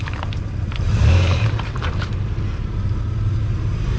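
Toyota 4Runner engine running at low revs as it crawls through a muddy rut, swelling briefly a little over a second in. Scattered crunches and clicks come from the tyres working over mud and stones.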